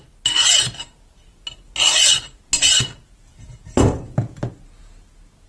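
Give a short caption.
Hand file rasping along the edge of a forged steel cleaver blank made from bearing steel, five separate strokes, cleaning up the blank's edges after forging.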